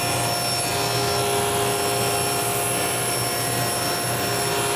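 Table saw running with its dust collection, cutting a diagonal through a sheet of 1/8-inch hardboard: a steady loud whine over a low hum, with a further steady tone joining about half a second in.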